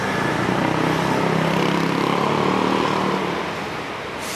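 A motor vehicle drives past on the street, its engine growing louder over the first second and fading away after about three seconds. A short hiss follows near the end.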